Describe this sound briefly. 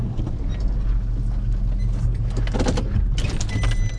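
Pickup truck engine running with a steady low hum.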